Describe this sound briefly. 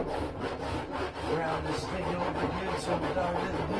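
Hand rasp filing the cut edge of a plastic barrel to round it off.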